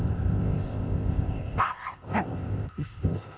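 A dog giving two short, high yips about two seconds in, and a brief rising yelp near the end, after a steady background hiss that drops away.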